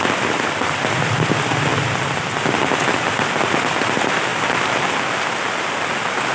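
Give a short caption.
Heavy rain pouring steadily.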